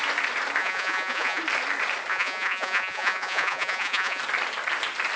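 Theatre audience applauding: a dense, steady clatter of many hands clapping, with some voices from the crowd mixed in.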